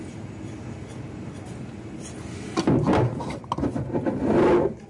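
A steady mechanical hum runs in the kitchen. From about three seconds in, loud rubbing and knocking comes from a hand handling the camera close to the microphone, and it stops just before the end.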